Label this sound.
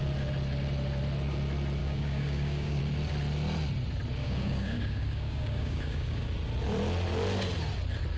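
ATV engine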